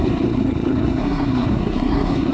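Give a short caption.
Honda 400EX ATV's single-cylinder four-stroke engine running under load on the trail.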